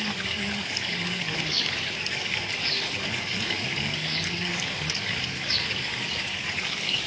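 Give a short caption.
Steady trickle and splash of flowing water into a garden koi pond.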